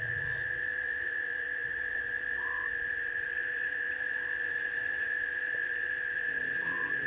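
Night chorus of frogs and insects: a steady high trill over a higher chirp that pulses about once a second, with a short croaking call twice. A low hum comes in near the end.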